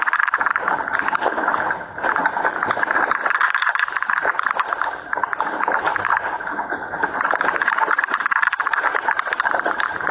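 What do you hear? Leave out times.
Water rushing and splashing against the hull of an RC sailing yacht as it sails, picked up close by a small camera mounted on its deck.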